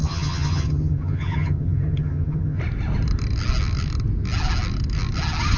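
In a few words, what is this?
fishing reel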